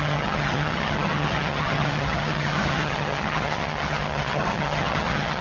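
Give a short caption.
Steady rushing noise of a mountain bike being ridden through a partly flooded tunnel: tyres running over wet ground and shallow water, with wind on the microphone.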